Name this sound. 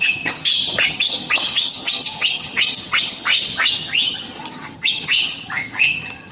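baby monkey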